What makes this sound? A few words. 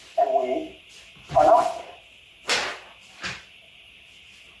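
animal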